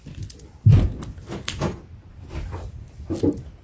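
Handling and snipping open a mesh net bag of glass marbles: scattered light clicks and rustles, with a soft thump about a second in.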